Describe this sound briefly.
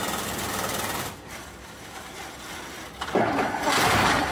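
Crimped wire mesh weaving machine running through its weaving cycle.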